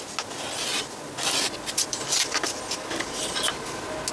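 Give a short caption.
Paper being handled and slid on a plastic cutting mat, rustling, with a few sharp taps and clicks as a steel ruler is set down on it.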